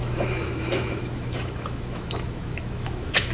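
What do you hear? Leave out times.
A person chewing a mouthful of toast topped with vegan tuna salad and tomato: soft, faint mouth clicks and smacks.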